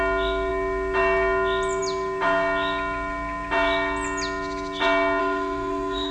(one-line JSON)
{"title": "Kelmė, Lithuania, funeral bells", "date": "2019-06-12 12:05:00", "description": "at the church. bells tolling for the deceased one", "latitude": "55.63", "longitude": "22.93", "altitude": "129", "timezone": "Europe/Vilnius"}